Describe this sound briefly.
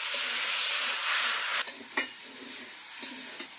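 Chowmein noodles sizzling and frying in a hot metal kadai with vegetables and sauces as they are stirred and tossed. A metal spatula scrapes and knocks against the pan.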